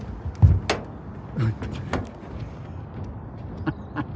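Footsteps on a corrugated sheet-metal roof: several irregular knocks and thuds of shoes on the metal, the loudest about a second in.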